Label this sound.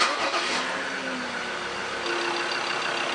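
diesel engine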